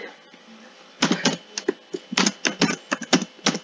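Keystrokes on a computer keyboard: after about a second of quiet, a quick run of separate key presses, several a second, as text is typed.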